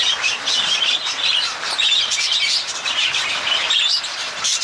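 Many budgerigars chattering at once: a continuous, dense twittering of overlapping high chirps and warbles.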